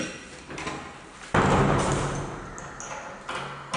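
Handling noise from a hand-held camera: a sudden loud knock about one and a half seconds in, followed by rustling that fades over the next two seconds, with a few lighter clicks before it.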